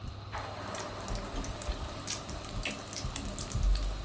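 An egg-coated potato and keema cutlet goes into hot oil in a frying pan about half a second in. The oil starts sizzling at once, with spitting crackles that come more often toward the end.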